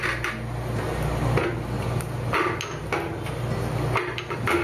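Pestle pounding black peppercorns and ginger in a mortar: repeated, uneven strikes as the spices are crushed.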